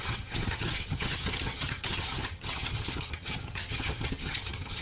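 Close-miked ASMR mouth sounds: dense, irregular wet clicks and crackles into a condenser microphone, with hardly any voice.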